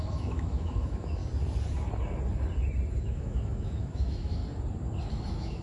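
Open-air ambience: scattered small bird chirps over a steady low rumble.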